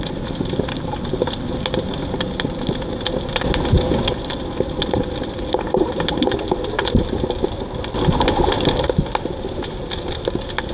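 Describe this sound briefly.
Underwater crackling on a rocky reef: a continuous scatter of irregular sharp clicks, a few louder than the rest, over a steady high tone.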